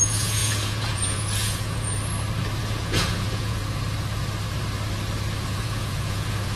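Garbage truck engine running with a steady low drone while its hydraulic side-loader arm reaches out to a recycling cart and lifts it, with a single knock about three seconds in.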